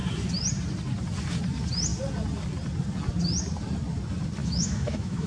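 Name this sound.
bird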